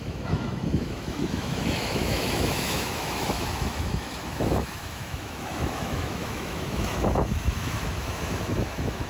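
Sea waves washing and breaking on a rocky shore, with wind buffeting the microphone; two waves surge louder, about four and a half and seven seconds in.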